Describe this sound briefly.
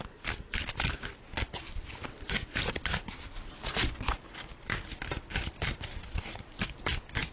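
A deck of tarot cards being shuffled overhand by hand.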